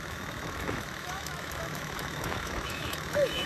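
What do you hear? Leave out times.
Motorcycle engines running all around, with men shouting over them.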